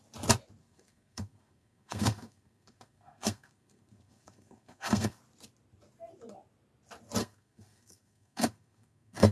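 Packaging being torn open by hand: about seven short, sharp rips at irregular intervals.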